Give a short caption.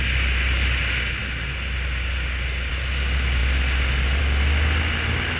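Parajet V3 paramotor's two-stroke engine and propeller running in flight, the pitch climbing and falling a few times as the throttle is worked.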